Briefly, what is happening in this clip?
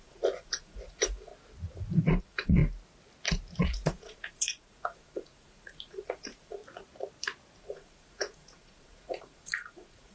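Close-miked eating: a person biting and chewing sweets, with crunching in several dense bursts and scattered single mouth clicks between.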